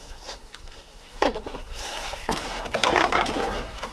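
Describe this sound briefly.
Water sloshing and splashing against and between the bamboo poles of a raft as it is poled along.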